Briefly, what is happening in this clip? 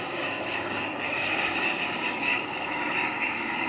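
Twin-turboprop airliner flying low on its landing approach with gear down, its engines giving a steady rushing noise with a faint steady whine.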